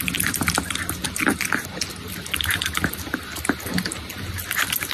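Dog eating wet food off a spoon: close wet chewing, smacking and licking, in quick irregular clicks.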